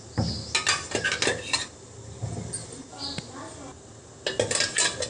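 A metal spoon scraping and clinking against a steel bowl of tomato paste, in two bouts of clatter: one about half a second in and another near the end.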